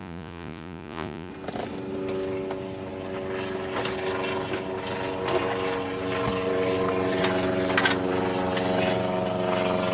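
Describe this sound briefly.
Cessna 172's propeller engine running, heard inside the cabin.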